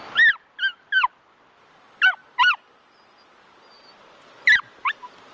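A dog whining: about seven short, high whines that rise and fall in pitch, in three quick clusters.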